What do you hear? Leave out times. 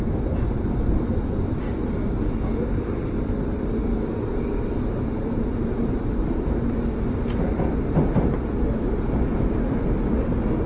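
Osaka subway 23 series train standing with its equipment running.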